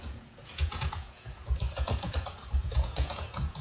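Typing on a computer keyboard: a quick, uneven run of keystrokes as a short phrase of text is typed out.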